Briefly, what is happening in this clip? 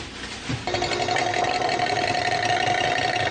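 A quick run of sharp taps as eggs are cracked on a glass mixing bowl.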